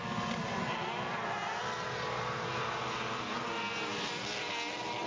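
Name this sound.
race car engine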